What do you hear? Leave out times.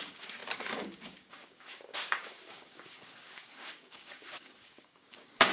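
A cardboard box being opened and unpacked: tape cut, cardboard flaps and styrofoam packing rustling and scraping in three long bursts, with a couple of sharp knocks between them.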